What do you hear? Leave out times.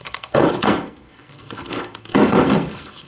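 Handling noise of a plunge router on a sheet of plywood: metal and plastic parts clatter, knock and rub against the wood in scattered bursts, with the motor not running.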